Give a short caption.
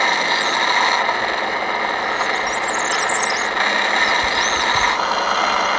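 Electric motors and gearboxes of RC model construction vehicles whining steadily.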